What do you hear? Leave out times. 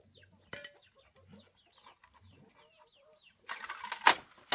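Chickens clucking.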